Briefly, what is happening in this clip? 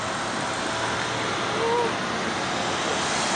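Street traffic.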